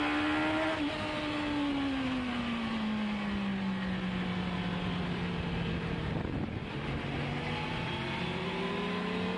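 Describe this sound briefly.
Onboard sound of a 1996 Suzuki GSX-R 750's inline-four engine running hard at track speed, with heavy wind rush. The revs climb and fall several times.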